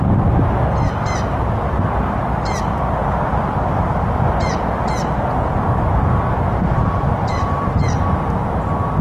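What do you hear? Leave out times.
Steady low outdoor rumble.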